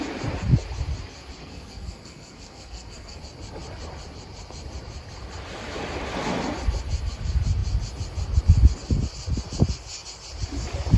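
Insects chirping in a fast, even pulsing chorus. A small wave washes up on the shore about six seconds in, and low gusts of wind buffet the microphone in the second half.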